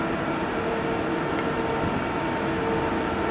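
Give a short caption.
EP2K DC electric locomotive humming steadily with several held tones that fade in and out.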